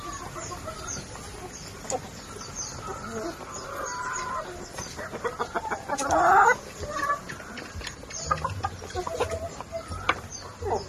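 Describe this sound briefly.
Chickens clucking and calling, many short calls from several birds.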